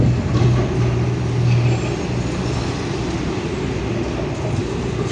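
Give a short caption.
A C2-class Alstom Citadis tram approaching along the street and slowing to a stop at the platform.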